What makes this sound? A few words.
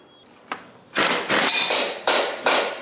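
impact wrench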